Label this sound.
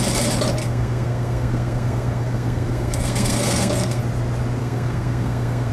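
sewing machine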